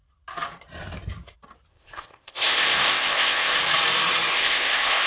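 A few knocks and scrapes about half a second in, then an electric angle grinder starts and runs steadily and loud, its disc grinding into the steel edge of a notched trowel held on a block.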